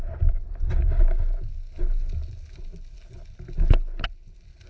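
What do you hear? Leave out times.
Underwater water noise picked up by a diver's camera.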